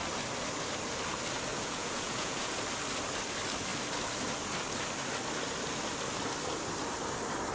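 Mountain stream rushing and splashing steadily down a small cascade between boulders into a pool. It cuts off abruptly near the end.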